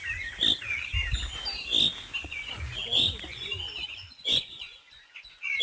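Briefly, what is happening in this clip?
Birds chirping and twittering in a dense chorus.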